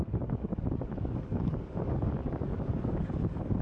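Wind buffeting the microphone on a moving Yamaha NMAX scooter, a steady fluttering rush, with the scooter's running under it.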